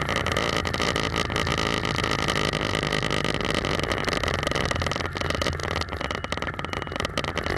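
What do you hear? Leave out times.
A car driving, heard from a dashboard camera inside the cabin: steady engine and road noise.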